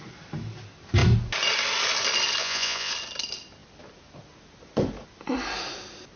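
Dry cereal flakes poured from a box into a ceramic bowl: a dense rattling pour of about two seconds, just after a sharp thump. Near the end comes another thump and a short rush of sound.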